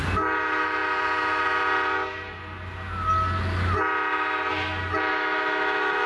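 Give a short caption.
Diesel locomotive air horn blowing three blasts, two long and one short, from the EMD FL9 leading the passenger train. The low steady rumble of the diesel engines runs underneath.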